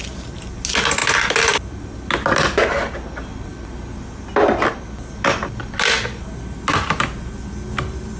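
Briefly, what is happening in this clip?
Plastic drawer organizer bins and kitchen utensils being set into a drawer: irregular clacks and rattles of plastic and metal tools knocking against the plastic bins, with a few longer clattering stretches.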